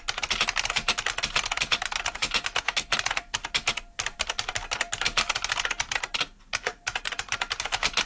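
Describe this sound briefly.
Fast, continuous typing on an IBM Model M13's buckling spring keys.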